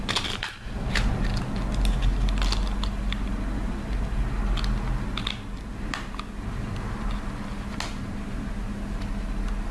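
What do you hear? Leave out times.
Sharp plastic clicks and taps from AA batteries and a toy RC car's plastic remote control being handled and fitted together.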